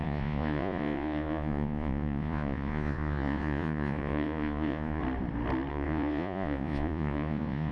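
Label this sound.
motorcycle engine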